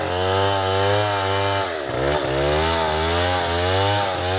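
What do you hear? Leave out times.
Large two-stroke chainsaw cutting into a thick tree trunk, its engine held at high revs and wavering in pitch as it bogs and recovers under the load of the cut.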